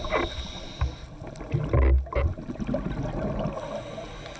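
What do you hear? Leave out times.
Scuba diver breathing through a regulator underwater.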